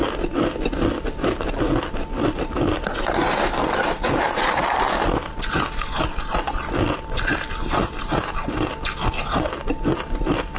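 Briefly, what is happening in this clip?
Crushed ice being chewed and crunched close to a clip-on microphone, a dense, continuous run of crisp cracks and crackles. A few times a metal spoon scrapes and scoops through the ice in the plastic tub.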